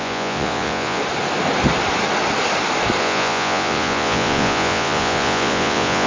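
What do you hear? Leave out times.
Sea surf breaking and churning white among shoreline rocks, an even rushing wash that grows steadily louder, with wind on the microphone.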